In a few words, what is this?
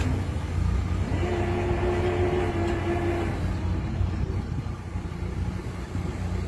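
crane engine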